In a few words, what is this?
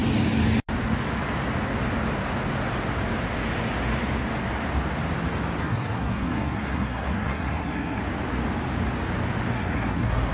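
wind and traffic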